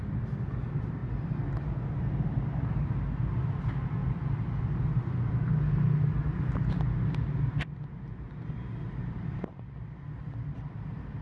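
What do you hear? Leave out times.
Loud steady low rumble.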